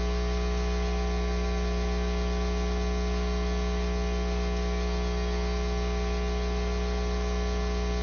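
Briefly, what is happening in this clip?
Steady electrical mains hum and buzz, a stack of fixed tones with hiss over it, at an even level with no speech heard.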